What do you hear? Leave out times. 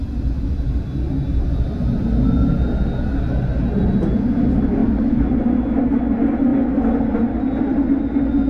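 Vario LF2+ low-floor tram pulling away on a green signal: the traction drive's whine rises in pitch as it accelerates over a growing rumble of wheels on rails.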